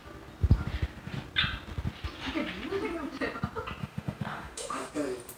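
Small dog whimpering and whining while it begs for food, after a few low knocks in the first two seconds.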